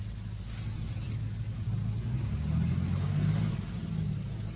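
Low engine rumble of a motor vehicle, growing louder about one and a half seconds in and easing slightly near the end.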